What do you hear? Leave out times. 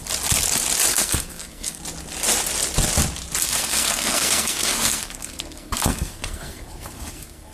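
Plastic packaging around a pair of new boots crinkling and rustling as it is handled and pulled open, in irregular bursts with short pauses and a few sharp snaps.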